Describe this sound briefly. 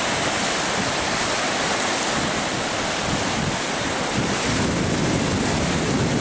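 Ocean surf breaking and washing onto a beach: a steady rush.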